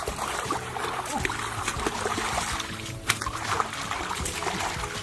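Hands sloshing and splashing in shallow muddy pond water while groping through the mud for fish, in small irregular splashes, with one sharper slap a little after two and a half seconds in.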